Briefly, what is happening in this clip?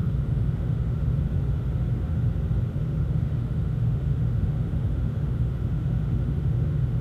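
Steady low hum with a faint hiss of room noise, unchanging throughout, with no distinct event.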